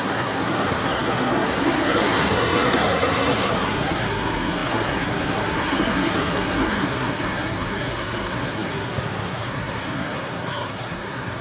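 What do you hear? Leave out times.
Road traffic driving past: trucks, cars and motorcycles with engines running and tyres on the road.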